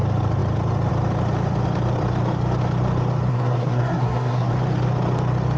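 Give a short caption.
Snowmobile engine running steadily at an even pitch, with a hiss of wind or track noise over it.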